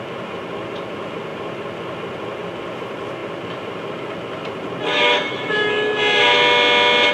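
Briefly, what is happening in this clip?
Lionel Legacy RailSounds from an O scale Pennsylvania Railroad Trainmaster diesel model: the recorded diesel engine sound running steadily.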